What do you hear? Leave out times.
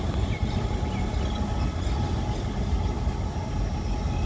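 Train running along the rails with a heavy rumble and clatter.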